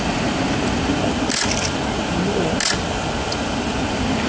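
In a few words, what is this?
click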